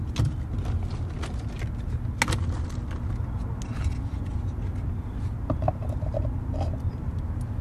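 Wood fire crackling in an adobe stove over a low steady rumble, with scattered light clicks and one sharper click about two seconds in.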